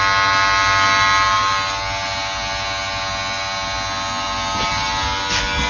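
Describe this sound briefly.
Electric hair clippers running with a steady buzz as they trim around the brow and temple.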